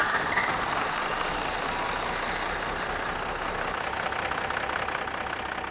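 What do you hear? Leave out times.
A Dodge Ram's 12-valve Cummins 5.9-litre inline-six turbodiesel starting up and running steadily at idle. It is the engine's first start after the injector lines were bled following an engine overhaul, and it runs well.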